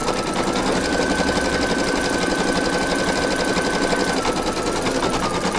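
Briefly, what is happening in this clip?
Computerized embroidery machine stitching free-standing lace, its needle running with a steady whine that steps down and back up in pitch several times.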